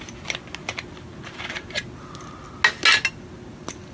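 Handling of a metal tin box and the fidget spinner inside it: scattered light metallic clicks and clinks, with a louder clatter about three seconds in.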